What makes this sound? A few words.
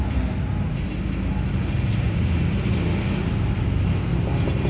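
vehicle engine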